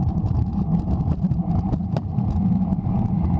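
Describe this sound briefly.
Scooter rolling over concrete, a steady low rumble full of small clicks and rattles, picked up through the camera mounted on the scooter's front.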